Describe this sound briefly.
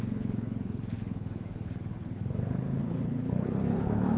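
City street traffic heard from a bicycle.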